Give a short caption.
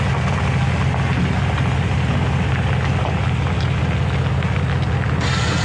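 Pickup truck engine idling steadily with a deep, even rumble.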